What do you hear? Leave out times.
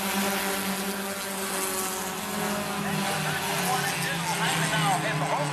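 Four-cylinder stock cars racing on an oval short track, several engines running at once, their pitch rising and falling as the cars pass.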